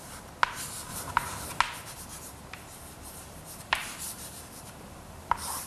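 Chalk writing on a blackboard: faint scratching broken by about five sharp taps of the chalk against the board.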